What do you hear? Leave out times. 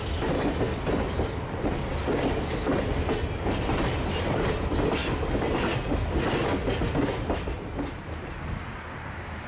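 Passenger coaches rolling past close by: steady wheel-on-rail noise with repeated clicks of the wheels over rail joints and a few short high wheel squeals.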